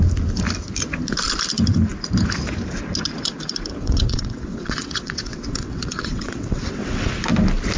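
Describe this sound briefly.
Steel fishing pliers and a jig's hooks and rings clicking and clinking in small irregular bursts as a hook is worked out of a grouper's mouth.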